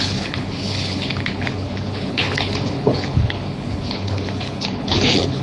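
A sheet of paper being folded and creased by hand on a tabletop, heard as faint rustling with scattered small taps and clicks of fingers on the paper.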